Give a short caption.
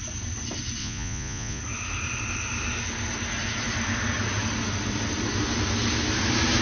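Night chorus of frogs calling in short repeated notes over a steady high-pitched insect trill.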